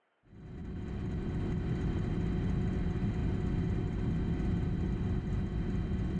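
Steady drone of an aircraft in flight heard from inside its cabin: a deep rumble with a faint constant whine above it, starting about half a second in and building to full level over the next second.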